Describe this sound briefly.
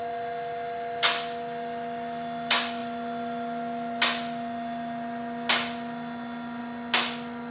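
Two-post vehicle lift's electric hydraulic pump running steadily as it raises a car.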